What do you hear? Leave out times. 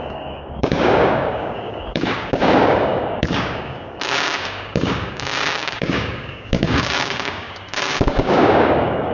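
A 19-shot, 200-gram consumer fireworks cake firing.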